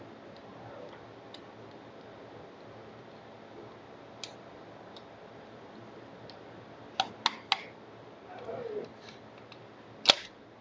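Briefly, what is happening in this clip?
Gunshots at a pistol range.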